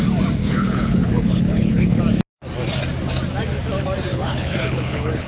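Motorcycle engine idling steadily under crowd chatter, with a brief dropout about halfway through where the audio cuts, after which a lower, steady engine hum carries on under voices.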